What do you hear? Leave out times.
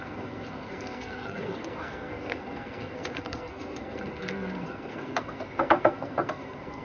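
Old engine oil trickling and dripping into a drain tray from where the oil filter has just been unscrewed.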